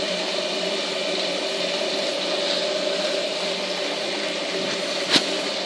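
Steady mechanical whirring hum, with one sharp click about five seconds in.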